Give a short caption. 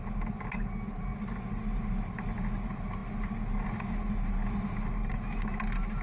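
Steady rushing and rumbling of airflow over a hang glider's keel-mounted camera in flight. Faint rapid beeping that slowly slides up and down in pitch is typical of a variometer signalling climb.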